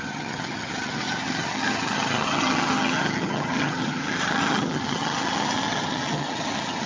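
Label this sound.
engine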